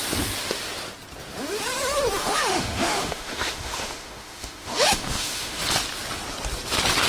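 A zipper pulled in several quick strokes in the second half, the last the loudest, with rustling of clothing and gear as a person gets up and moves about. A few short wavering pitched sounds come shortly before the middle.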